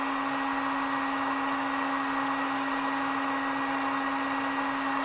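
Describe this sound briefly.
Heat gun running steadily, an even rush of air with a steady fan hum, as it shrinks heat-shrink tubing over soldered wires.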